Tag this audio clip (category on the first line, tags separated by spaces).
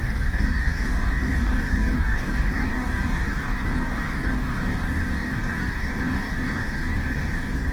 Soundscapes > Nature
soundscape raspberry-pi data-to-sound phenological-recording sound-installation natural-soundscape field-recording alice-holt-forest artistic-intervention nature modified-soundscape Dendrophone weather-data